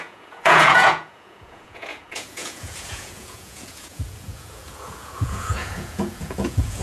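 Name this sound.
finger drumming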